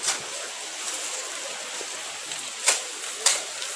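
A few short scrapes of a hand tool clearing weeds from the ground, over a steady outdoor hiss.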